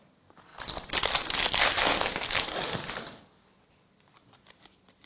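Crinkling rustle of glossy trading cards being handled and flipped through by hand, lasting about two and a half seconds, then only a few faint soft ticks.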